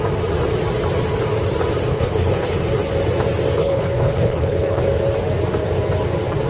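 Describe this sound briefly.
Steady low mechanical rumble with a faint steady hum, unchanging throughout.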